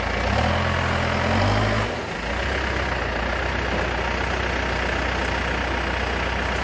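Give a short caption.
Case 580 Super M II backhoe's four-cylinder turbo diesel engine running steadily, its pitch shifting several times as the machine is moved and worked.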